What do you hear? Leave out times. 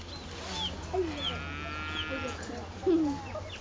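Farmyard chickens.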